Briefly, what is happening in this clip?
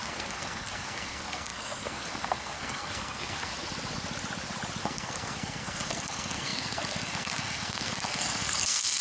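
Eggs frying in a steel pan, a crackling sizzle with many small pops, which fades to a fainter sizzle.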